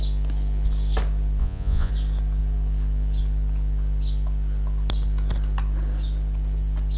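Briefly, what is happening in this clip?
Steady low electrical hum, with a few sharp clicks of a computer mouse.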